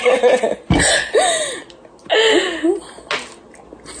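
A person's short cough-like and throat-clearing vocal noises, two of them, with two sharp clicks, one about a second in and one near three seconds in.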